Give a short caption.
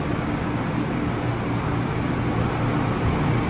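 New York City R160 subway train coming to a stop.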